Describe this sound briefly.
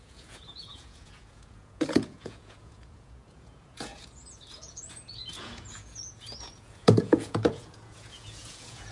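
Hand work with soil and a plastic crate: scattered knocks, thumps, rustles and scrapes as soil is scooped out and pressed into a pot.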